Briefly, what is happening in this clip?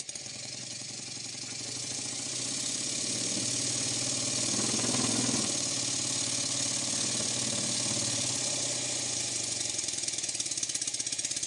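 Stuart No. 4 model steam engine running on compressed air.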